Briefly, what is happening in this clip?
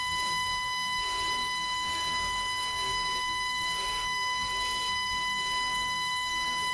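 Steady high-pitched feedback tone from a failed microphone, holding one pitch with its overtones and not changing.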